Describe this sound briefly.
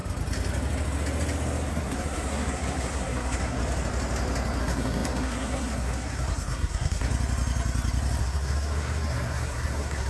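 Wood-Mizer portable band sawmill running steadily, its engine driving the band blade through a board.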